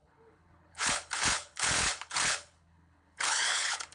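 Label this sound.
impact wrench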